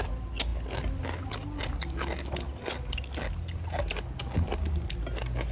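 People chewing crunchy food and chopsticks clicking against porcelain rice bowls, in short irregular crackles and taps, with one sharper knock about four and a half seconds in.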